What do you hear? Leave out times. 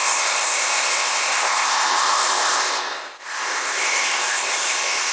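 Table saw running and cutting plywood: a steady, even saw noise.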